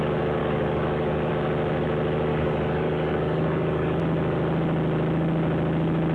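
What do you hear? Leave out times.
Loaded Peterbilt logging truck's diesel engine running through loud exhaust pipes as it comes down a steep mountain grade.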